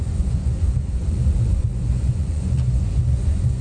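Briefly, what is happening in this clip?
Airliner cabin noise: a steady low rumble of engines and rushing air, unchanging throughout.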